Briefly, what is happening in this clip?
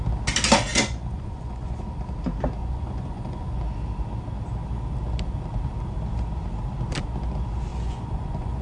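Steady low rumble of a gas stove burner running under a wok.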